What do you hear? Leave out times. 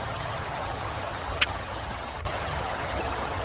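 Steady rushing of river water.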